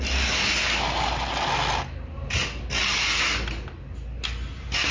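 Hands handling parts of an industrial sewing machine: rubbing and rattling in several bursts, the longest in the first two seconds, over a low steady hum.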